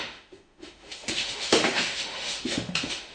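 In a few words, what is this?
dog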